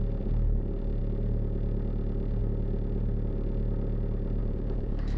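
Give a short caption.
VW Passat's 1.9 TDI (AFN) four-cylinder turbodiesel idling steadily at about 1000 rpm while still cold after a start at −18 °C, heard from inside the cabin.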